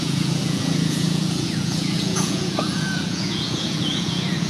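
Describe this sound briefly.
Forest ambience.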